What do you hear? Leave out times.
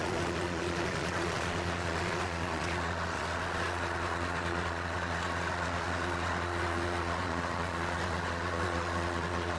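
Scania R500 V8 truck engine with an open, unsilenced exhaust pipe idling with a steady deep rumble, growing gradually louder.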